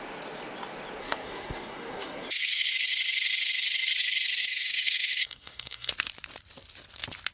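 A snake hissing: one steady hiss of about three seconds, by far the loudest sound here. Before it, a faint crackle with a few ticks; after it, scattered soft clicks.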